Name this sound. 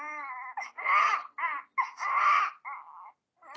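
baby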